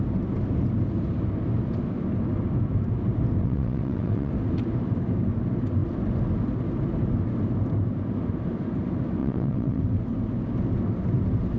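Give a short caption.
Car being driven, heard from inside the cabin.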